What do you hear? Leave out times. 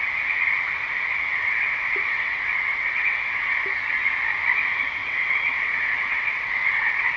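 Night-time frog chorus, a dense steady chirring, playing as the ambient soundscape of an Apple Vision Pro immersive environment.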